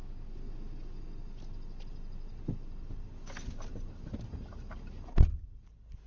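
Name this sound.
car interior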